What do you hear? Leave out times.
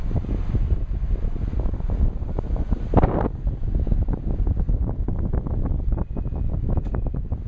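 Wind buffeting the microphone at the window of a moving taxi, over the low rumble of the car and the street traffic around it.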